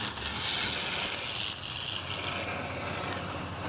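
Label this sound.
wood lathe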